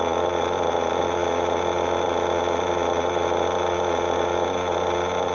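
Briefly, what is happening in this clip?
Veco .21 two-stroke nitro engine of an RC buggy running steadily at idle with a high, even exhaust note.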